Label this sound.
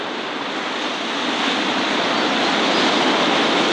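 ocean waves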